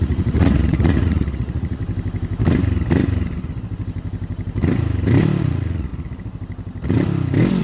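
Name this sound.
motorcycle engine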